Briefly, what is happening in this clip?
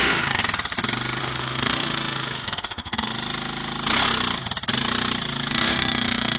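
ATV engine revving hard in repeated bursts as the quad fights up a muddy gully, dropping back to a lower, lumpy running between pushes.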